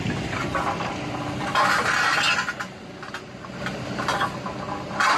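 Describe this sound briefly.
LiuGong forklift running.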